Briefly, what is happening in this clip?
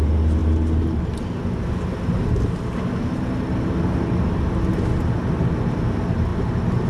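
Car cabin noise while driving.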